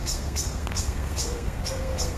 Maintenon, France - The jay
A jay fighting with a blackbird, in a rural landscape.
29 July 2016, ~08:00